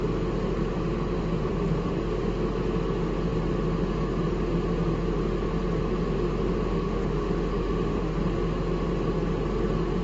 Sound effects > Objects / House appliances
MACHAppl-MCU Heater, Turn On, Run, Off Nicholas Judy TDC
A heater turning on, running and turning off.
run, turn-on, turn-off, heater